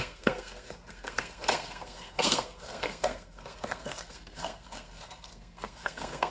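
Small cardboard box being opened by hand: its flap pried and pulled open, with irregular short scrapes, taps and rustles of the card. The loudest come a little under two and a half seconds in and near the end.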